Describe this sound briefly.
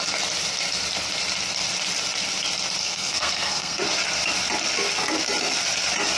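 Chopped onions sizzling in hot sesame oil in a stainless steel pressure cooker, a steady hiss.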